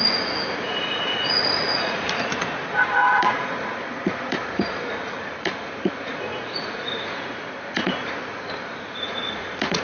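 Computer mouse clicking: about ten sharp single clicks at irregular intervals, with faint short high chirps in between.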